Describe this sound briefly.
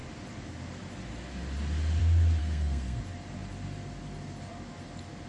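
Inside a Tatra T4D tram standing still: a steady low rumble with a faint steady whine.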